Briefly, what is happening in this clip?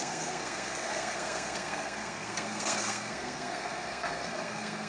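Mini excavator's diesel engine running steadily under load.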